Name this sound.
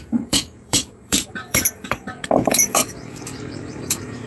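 hammer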